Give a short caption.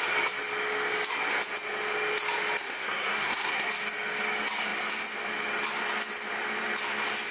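Automatic band-saw blade sharpening machine running: its grinding wheel grinds the teeth one after another in a regular beat of rasping strokes over a steady motor hum.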